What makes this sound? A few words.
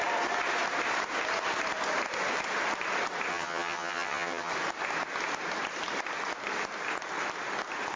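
crowd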